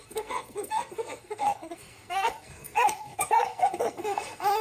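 Young infant laughing in a run of short, pitched bursts, several a second, loudest about three seconds in.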